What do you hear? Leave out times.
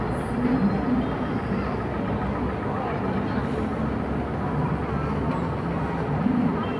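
Busy city-square ambience: a steady low rumble, as of traffic, with faint chatter of passers-by.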